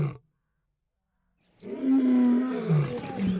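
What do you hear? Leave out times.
Lion roaring in a full bout: two long roars.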